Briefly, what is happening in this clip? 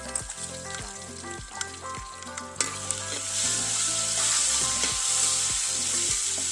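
Ripe banana pieces sizzling as they fry in hot ghee in a metal pot, with a steel ladle scraping and clinking against the pot as it stirs them.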